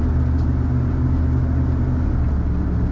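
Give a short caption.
Engine and road noise inside a moving vehicle.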